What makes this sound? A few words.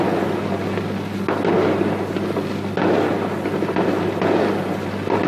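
fireworks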